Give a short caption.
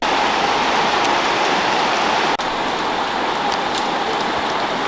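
Steady rushing of running water.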